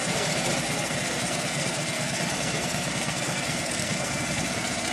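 Small garden tractor engine running steadily with a fast, even firing beat.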